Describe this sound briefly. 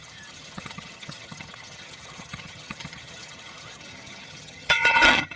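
Wooden spatula stirring green beans in a large metal pan simmering over a fire, with a steady simmer and soft scattered clicks.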